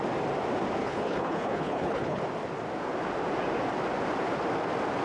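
River rapids: whitewater rushing over rocks in a steady, loud rush.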